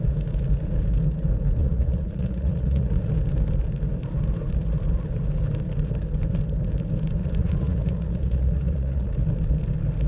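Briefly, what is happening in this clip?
Bicycle rolling along a gravel track: a steady low rumble of the tyres on the loose gravel, shaken through the handlebar-mounted camera.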